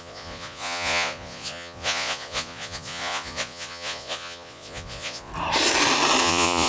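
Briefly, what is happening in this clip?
A person slurping cup ramen noodles in several long, noisy pulls, with chewing and small clicks between them.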